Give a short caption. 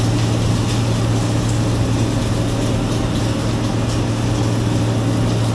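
Steady low machine hum with an even background whir, with a few faint light ticks.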